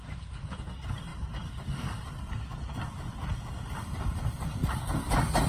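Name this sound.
steam locomotive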